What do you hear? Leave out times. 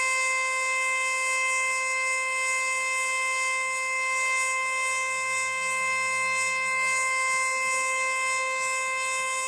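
Federal Signal Eclipse-NH outdoor warning siren sounding a full alert.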